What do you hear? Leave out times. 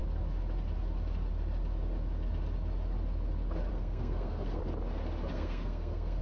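Cummins HBI-600 naturally aspirated six-cylinder diesel of a 1949 General Electric diesel-electric locomotive running steadily, a deep, even engine sound with faint clicks over it.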